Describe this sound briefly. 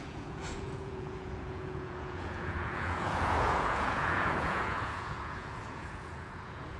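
Vehicles passing one at a time on a multi-lane highway, each swelling and fading with tyre noise over a steady traffic hum. There are about five passes, and the first carries a deep engine rumble.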